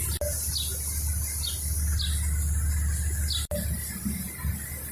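A small bird chirping: a few short, high chirps about half a second to a second apart, over a steady low background hum.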